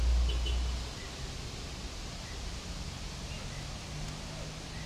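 Steady outdoor background noise with a faint high chirp repeating about every two-thirds of a second. A low rumble fades out about a second in.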